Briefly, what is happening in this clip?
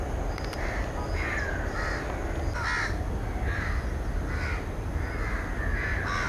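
Crows cawing.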